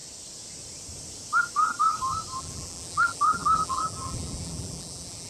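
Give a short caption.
A bird singing short phrases of four or five quick whistled notes that fall in pitch, four phrases in two pairs with a pause between the pairs, over a steady high insect drone.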